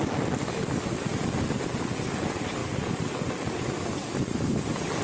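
Heavy rain pouring steadily onto paved pavement and street, a loud, even hiss, with wind gusting.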